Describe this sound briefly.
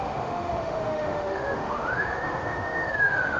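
A faint siren wailing in three slow cycles.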